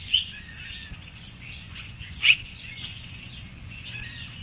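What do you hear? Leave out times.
Small songbirds chirping and calling steadily, with a scatter of louder, sharp chirps standing out now and then, over a low steady hum.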